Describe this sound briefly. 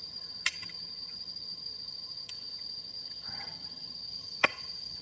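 Rapid series of sharp taps and knocks on the plastic casing of an air conditioner's indoor brushless DC fan motor, struck with a tool to seat the motor back together after its Hall-sensor IC was replaced.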